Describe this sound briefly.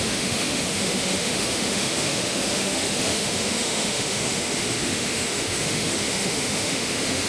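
Steady rush of a rocky mountain stream and waterfall, an even hiss of falling water that does not change.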